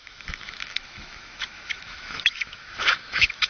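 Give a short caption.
Steady rush of a mountain stream in spate, mixed with wind and rain.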